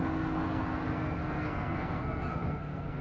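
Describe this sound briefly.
Dennis E40D double-decker bus drivetrain heard from the upper deck under way: a steady engine rumble with a steady whine.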